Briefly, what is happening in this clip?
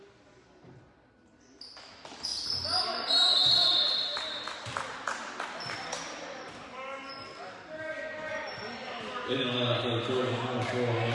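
A basketball bounced several times on a hardwood gym floor.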